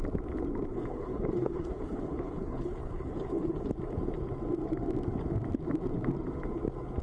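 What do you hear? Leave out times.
Underwater sound through a submerged camera: a dense, muffled low rumble and gurgle of moving water, with a few sharp clicks.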